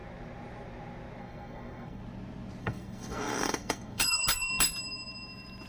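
A small bell struck four times in quick succession about four seconds in, its clear high ring lingering afterwards: the ring bell marking the end of the match. Before it there is a steady low hum and a short burst of noise.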